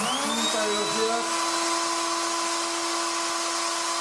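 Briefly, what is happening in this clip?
Electric blender motor with carbon brushes, running with its housing off.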